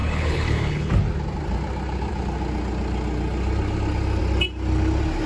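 Diesel engine of a light cargo truck running at low revs as it pulls slowly away, growing gradually louder as it nears. A brief sharp spike and cutout come near the end.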